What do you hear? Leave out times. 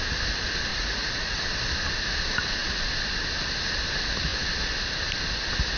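Steady rush of a flash-flooded waterfall, muddy floodwater pouring off a high cliff and crashing into its plunge pool.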